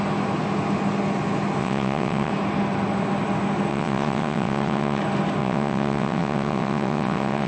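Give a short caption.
Steady mechanical hum of a running machine: a constant low drone with a few fainter, higher steady tones above it.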